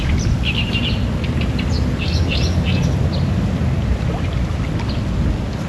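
Small birds chirping in short, quick bursts, thickest in the first three seconds and thinning out after, over a steady low rumble.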